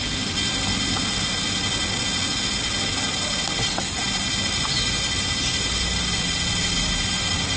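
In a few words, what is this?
hiss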